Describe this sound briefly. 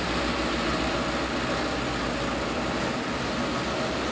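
Vintage diesel-electric locomotives, a B class leading and T classes behind, hauling a container freight train away from a standstill in the crossing loop and past the platform. The engines run loud with a steady low rumble under the clatter of the train.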